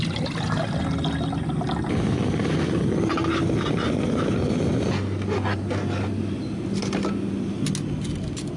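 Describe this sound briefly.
Pump of a liquid-fuel camp stove's fuel bottle being worked by hand: a run of small clicks and plastic rattles.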